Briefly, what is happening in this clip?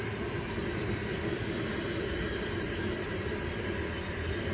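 Steady street-traffic rumble mixed with batter-coated potato vadas sizzling as they deep-fry in a large wok of hot oil.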